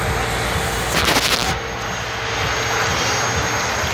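Steady rushing noise with a low hum underneath, and a brief louder burst of hiss about half a second in.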